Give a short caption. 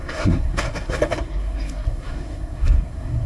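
Sharp knocks and clacks at irregular intervals, typical of hand work with tools and lumber.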